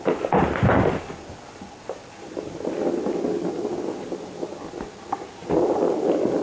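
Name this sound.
cat toy ball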